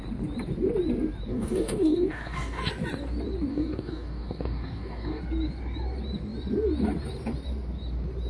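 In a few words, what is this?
pigeon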